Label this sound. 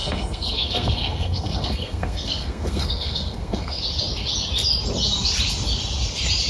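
rooster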